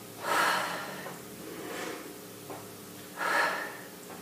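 A woman's short, hard breaths of exertion during plank leg lifts, two of them about three seconds apart, with a fainter one between; quiet.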